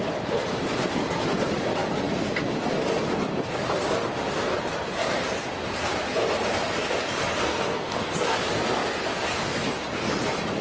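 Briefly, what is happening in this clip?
Freight train of tank cars and boxcars rolling past close by: a steady, loud rumble of steel wheels on rail, with repeated clacks as the wheels cross the rail joints.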